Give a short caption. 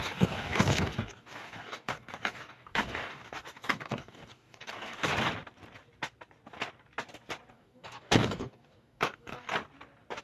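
Irregular knocks, clatters and crashes.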